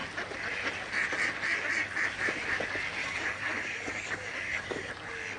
Hundreds of ducks
Five glorious minutes of the sound of ducks! Recorded on the Woodland Lakes holiday park near Thirsk in Yorkshire. Over 100 mallard ducks descend onto a small man-made lake in the midst of the holiday cabins and then proceed to quack loudly and splash about in the water.
It's not mandatory to tell me, I'd just be interested to know.